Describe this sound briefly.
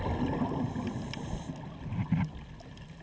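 Scuba diver breathing through a regulator underwater.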